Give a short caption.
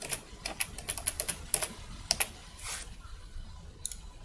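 Computer keyboard and mouse being clicked in quick bursts of tapping while editing.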